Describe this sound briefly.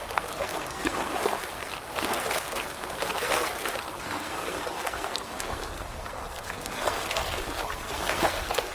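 Aquarium water trickling and gurgling steadily.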